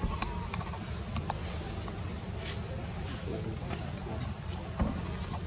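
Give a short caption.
Steady high-pitched drone of an insect chorus, over a low rumble.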